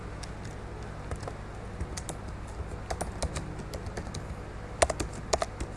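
Typing on a computer keyboard: keystrokes click in short irregular runs, sparse at first and louder and closer together near the end.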